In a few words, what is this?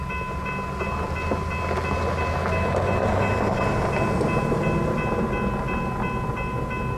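freight train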